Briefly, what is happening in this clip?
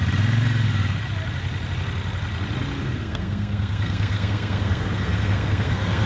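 Engines of cars and a motorcycle idling and creeping in slow street traffic, a steady low rumble.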